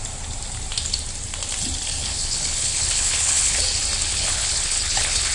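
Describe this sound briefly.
Chicken pieces sizzling in oil in an aluminium wok.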